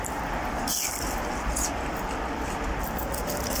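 A person biting into and chewing a crispy battered onion ring, with a few small crunches, the clearest about a second in, over a steady low background rumble.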